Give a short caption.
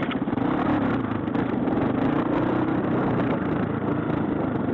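Dirt bike engine running under way through scrub, its revs rising and falling several times, with scattered clicks and scrapes.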